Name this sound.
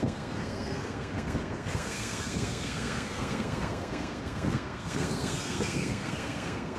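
freight train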